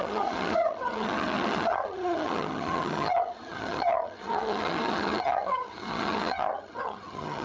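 German Shepherd whining and yipping at a running upright vacuum cleaner, short calls that slide down in pitch about once a second, over the vacuum's motor noise.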